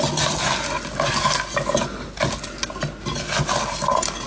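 A hand mixing raw lamb ribs with sliced onion and seasoning in an enamel pot for a marinade: irregular wet squishing and rubbing of the meat, with scattered light knocks against the pot.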